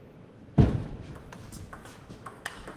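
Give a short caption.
Table tennis rally: the ball clicks in quick succession off the paddles and the table.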